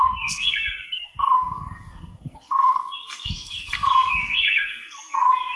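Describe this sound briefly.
White-bellied woodpecker calling.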